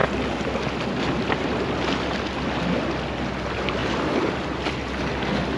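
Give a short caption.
Steady rushing wash of sea waves along the shore.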